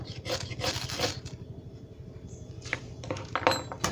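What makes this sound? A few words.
fire lighting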